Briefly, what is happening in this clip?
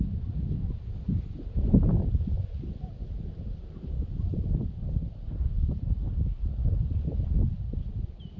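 Wind buffeting the microphone in gusts.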